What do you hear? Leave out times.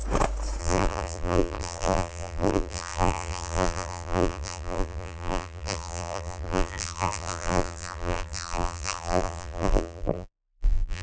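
Crushed ice being crunched and chewed between the teeth, close to a clip-on microphone.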